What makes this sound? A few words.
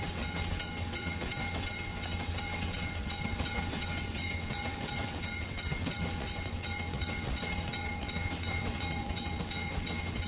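train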